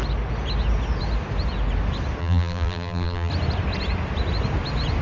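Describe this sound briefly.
Mallard ducklings peeping.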